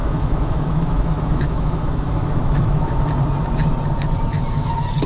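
Car driving on a city street, heard from inside the cabin: a steady low engine and road rumble with a few light clicks. About two and a half seconds in, a thin high steady tone sets in and grows louder, and a sharp knock comes just before the end.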